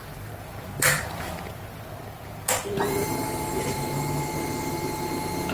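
Two sharp switch clicks, then a faint steady electric hum from the Kawasaki Ninja 300's fuel pump priming at key-on. The hum lasts about three seconds and cuts off.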